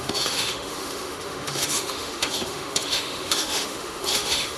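Diced boiled potatoes and spice masala frying in a non-stick pan, stirred with a perforated plastic spatula: a steady sizzle with irregular scraping strokes of the spatula against the pan.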